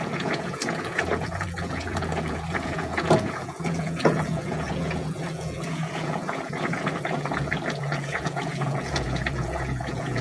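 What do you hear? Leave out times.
Catfish adobo bubbling at a simmer in a pot.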